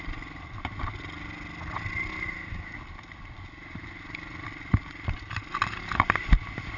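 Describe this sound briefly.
110cc pit bike engine running as the bike is ridden through long grass, its revs rising and falling, with frequent sharp knocks and rattles from the bike jolting over rough ground.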